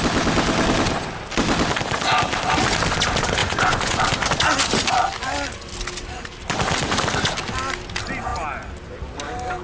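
Rapid automatic gunfire from a film soundtrack, starting suddenly and running for about five seconds, with a second, shorter burst about seven seconds in.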